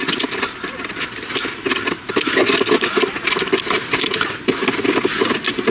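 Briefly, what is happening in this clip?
Razor knife blade scraping and shaving melted plastic off a Commodore disk drive's vent slats.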